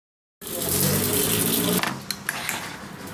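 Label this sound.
kitchen utensils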